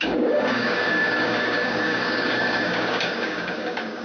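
A Shopsmith multipurpose woodworking machine's motor switched on and running steadily with a constant whine. It starts abruptly just after the start and cuts off at the end, dying away within about half a second.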